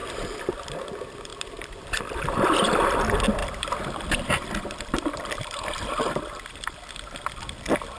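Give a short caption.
Water moving and gurgling, heard muffled through an underwater camera.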